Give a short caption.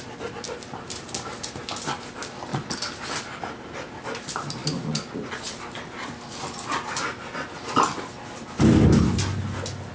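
Two dogs play-fighting: panting and scuffling, with many small clicks and knocks.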